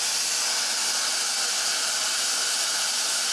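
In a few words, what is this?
plasma cutter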